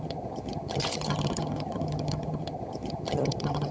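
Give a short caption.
Pen writing on a folded sheet of printer paper lying on a table, light scratching broken by a few sharp clicks and taps as pens are put down and picked up.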